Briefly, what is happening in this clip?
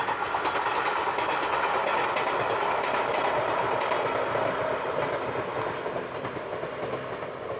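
A 455/413-series electric train passing on open track, its wheels clicking over the rail joints.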